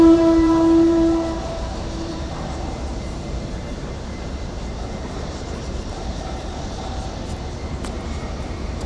富岡機廠, Yangmei City - Train being tested
Train traveling back and forth to test
Zoom H6 MS +Rode NT4 ( Railway Factory 20140806-11)